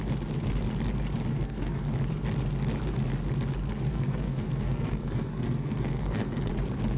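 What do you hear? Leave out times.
Road bike ridden fast on a rough unpaved gravel and dirt path: wind rush on the bike-mounted camera's microphone and tyres rolling over the rough surface, with many small clicks and rattles from the bike.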